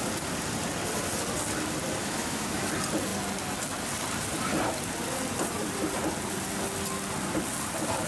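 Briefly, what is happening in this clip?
Kobe beef trimmings sizzling over charcoal on a wire grill mesh, the fat dripping into the flames: a steady hiss with scattered pops and clicks.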